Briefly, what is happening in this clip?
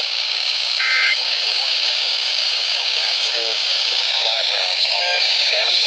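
Midland portable emergency weather radio being tuned up the FM dial: a steady hiss of static broken by brief snatches of station speech and a short tone as it passes stations.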